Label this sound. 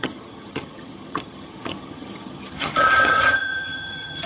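telephone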